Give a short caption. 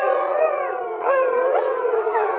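A pack of wolves howling in chorus: several long, overlapping howls at different pitches, with higher, quickly rising and falling yips woven among them.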